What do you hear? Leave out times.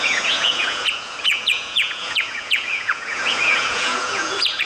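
Budgerigars chirping in a nest box.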